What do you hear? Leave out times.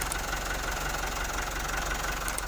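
Engine running steadily.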